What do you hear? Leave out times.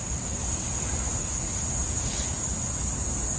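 Steady high-pitched chorus of insects, with a low background rumble underneath.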